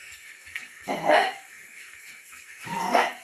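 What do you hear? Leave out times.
Young Indian native-breed street-dog puppy barking.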